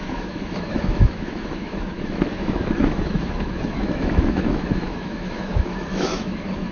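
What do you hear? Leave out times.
Mountain bike being ridden along a trail: steady tyre noise and wind, with a few knocks from bumps.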